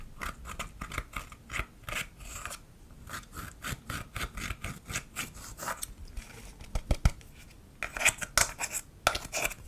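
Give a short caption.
A pointed metal tool scraping and crumbling pressed eyeshadow out of the pans of a plastic palette: rapid, repeated scratching strokes in runs, with short pauses between.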